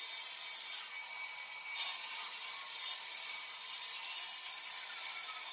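Band saw cutting through a wooden board as it is fed by hand: a steady, high-pitched hiss of the blade in the wood, which eases briefly about one and a half seconds in.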